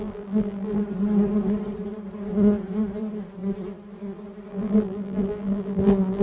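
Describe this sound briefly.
Honeybee colony buzzing: many bees humming together in a steady low drone that swells and fades, with occasional brief ticks.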